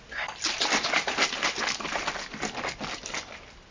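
Close-up crinkling and crackling of something handled in the hands, a dense run of small crackles starting about half a second in and easing off near the end.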